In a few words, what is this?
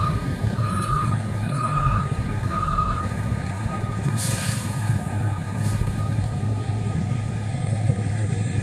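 fire truck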